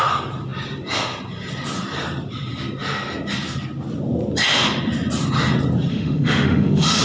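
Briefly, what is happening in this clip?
A man breathing hard, winded from push-ups: quick, sharp gasps and exhales one after another.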